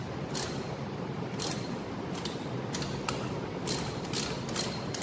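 Small hand ratchet wrench clicking in short back-and-forth strokes, about two a second, as a bolt is tightened.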